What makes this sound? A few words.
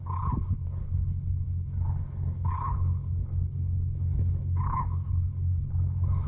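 animal call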